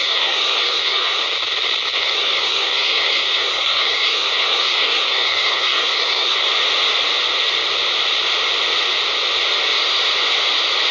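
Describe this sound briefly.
Handheld scanner's speaker hissing with steady FM static, squelch open on 27.780 MHz (UK FM CB channel 19), with no clear voice coming through.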